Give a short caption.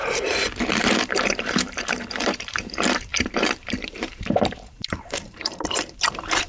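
A person chewing a mouthful of beef large intestine (daechang) close to the microphone: a dense run of small clicks and crunches, with a few brief pauses.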